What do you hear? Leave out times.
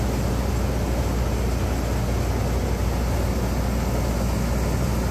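ScreenPod S45RT trailer-mounted dust cannon running: a steady machine drone from its engine and spinning fan over a strong low hum.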